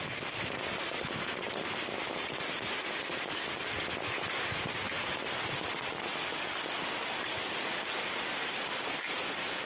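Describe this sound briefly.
Heavy tropical rain falling: a dense, steady hiss of rain with many close, sharp drop impacts.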